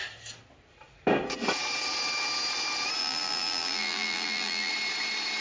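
A knock, then an electric stand mixer switching on about one and a half seconds in and running steadily, its wire whisk beating a cream cheese filling, with a steady motor whine.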